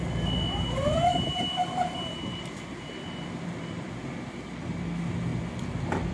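Metro-North M7A commuter car's doors closing: a steady high warning tone sounds for about four seconds while the doors slide shut with a short rising whine, over the car's steady low hum. A single sharp click comes near the end as the train starts to move off.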